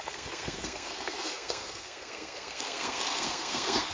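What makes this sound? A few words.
ocean waves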